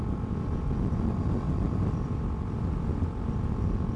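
Honda Grom's 125 cc single-cylinder engine running steadily at cruising speed, under heavy wind rush on the rider's microphone.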